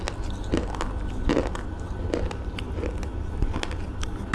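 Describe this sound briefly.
A person biting and chewing brittle baked clay close to a clip-on microphone.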